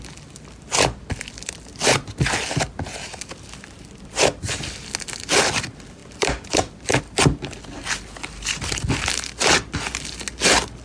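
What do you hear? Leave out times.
Butter slime squished and kneaded between fingers.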